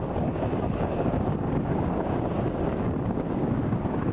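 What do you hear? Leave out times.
Steady, loud wind rush buffeting the camera's microphone while riding an electric bike at speed.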